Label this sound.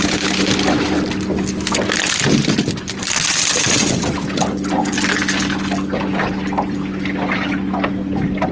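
fish splashing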